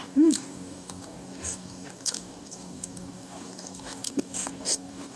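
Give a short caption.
Close-miked eating.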